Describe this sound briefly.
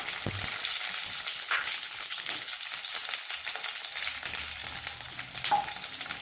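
Green chillies sizzling as they fry in hot oil in a nonstick kadai.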